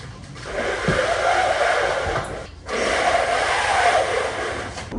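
A person breathing heavily: two long breaths of about two seconds each, one after the other.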